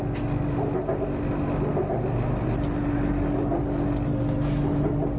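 Elevated electric train running, heard from inside the carriage: a steady rumbling hum with one held mid-pitched tone.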